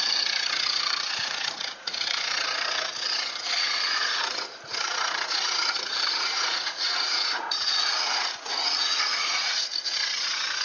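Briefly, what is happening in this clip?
Wood lathe turning a baseball bat blank: first a scatter of sharp knocks and clicks as the wood is handled on the lathe.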